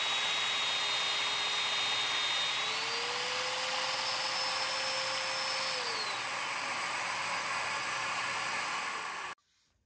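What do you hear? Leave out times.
Festool Domino joiner running while cutting mortises.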